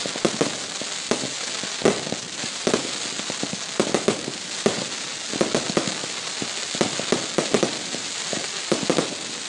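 Fireworks display going off: some twenty sharp bangs of bursting shells and comets at uneven intervals, several in quick clusters, over a steady crackling hiss.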